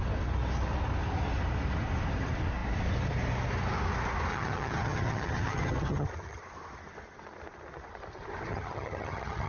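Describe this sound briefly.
Double-decker tour bus under way, heard from inside its upper deck: a steady low engine and road drone.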